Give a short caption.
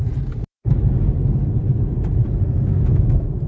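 Steady low rumble of road and engine noise inside a moving car's cabin.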